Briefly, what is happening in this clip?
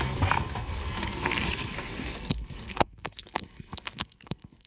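A felled tree crashing down through branches.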